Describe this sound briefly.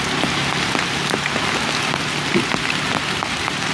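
Scattered water drops ticking irregularly onto surfaces over a faint steady hiss.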